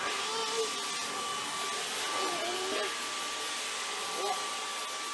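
Dyson cordless stick vacuum running steadily, a constant suction rush with a thin high whine.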